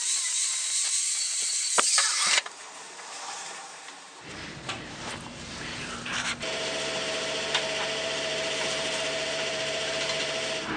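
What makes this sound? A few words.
angle grinder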